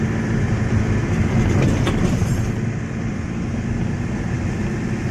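Steady low rumble of a vehicle driving on a wet road, heard from inside the cabin, with heavy rain on the windows and a light knock about one and a half seconds in.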